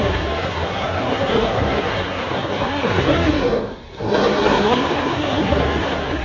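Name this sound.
wind noise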